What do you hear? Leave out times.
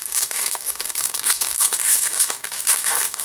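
Foil wrapper of a Pokémon card booster pack crinkling and tearing as it is ripped open by hand, a dense run of sharp crackles.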